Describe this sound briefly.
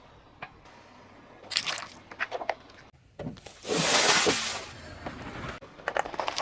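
A car tyre rolling over and crushing small objects one after another, such as cardboard matchboxes and squishy mesh-wrapped balls. First come a few sharp cracks.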